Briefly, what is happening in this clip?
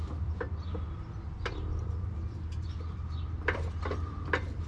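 Irregular metallic clicks, knocks and clanks from hand work on a car's engine and a floor jack underneath it, over a steady low rumble.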